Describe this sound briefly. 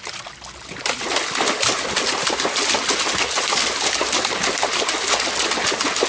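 A small dog splashing and thrashing in a plastic tub of water. A few lighter splashes come as it climbs in.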